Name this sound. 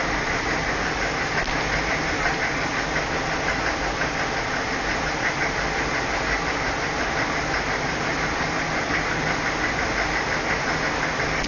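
background hum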